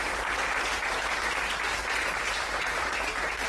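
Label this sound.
audience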